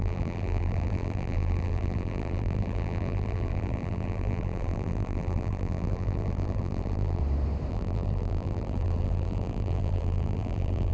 Riemst, Belgium - Boats on the Albertkanaal
On a sunny morning, two boats are passing on the Albertkanaal. In first, Figaro from Oupeye, Belgium, (MMSI 205203890, no IMO) a cargo ship, and after Phoenix from Ridderkerk, Netherlands, (MMSI: 244630907, no IMO) an engine dumper.